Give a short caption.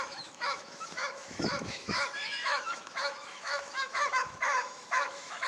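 Sled dogs in harness barking and yipping over one another in a continuous chorus of many overlapping short calls.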